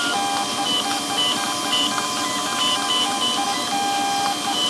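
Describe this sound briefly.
Creality CR-6 SE 3D printer auto-levelling its bed: the stepper motors whine in short stepped tones, starting and stopping over and over as the print head moves from one probe point to the next.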